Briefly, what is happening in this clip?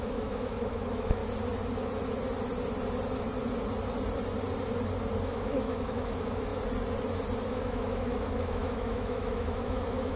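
Steady, dense hum of a mass of honeybees flying in front of their hive entrances, the sound of a busy, populous colony in full flight.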